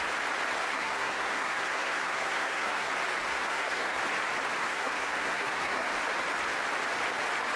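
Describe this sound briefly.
A large theatre audience applauding, a steady, sustained ovation with no break.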